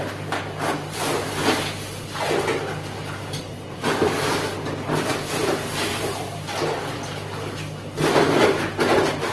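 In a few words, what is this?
pouring powder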